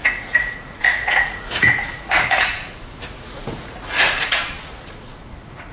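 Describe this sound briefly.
Metal tools clinking and clattering on a workbench as they are picked up and handled.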